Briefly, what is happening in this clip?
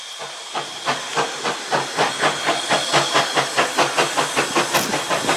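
Steam tank locomotive getting under way.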